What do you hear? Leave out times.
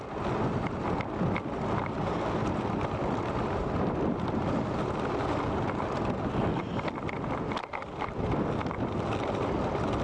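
Wind buffeting the microphone of a camera riding on a moving bicycle, a steady rushing noise with a few brief dips, mixed with tyre and road noise.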